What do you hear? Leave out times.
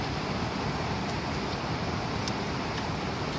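Glacial meltwater stream rushing over rocks close by, a steady loud wash of water, with a few light clicks scattered through it.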